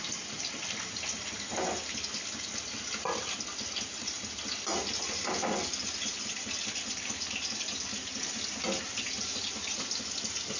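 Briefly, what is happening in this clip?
Raw chicken pieces and garlic cloves handled wet in a steel bowl, over a steady faint hiss of running water, with several light knocks against the bowl.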